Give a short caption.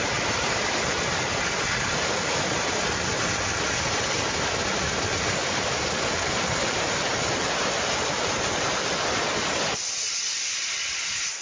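CNC plasma torch cutting steel plate: a loud, steady hiss of the plasma arc and air jet.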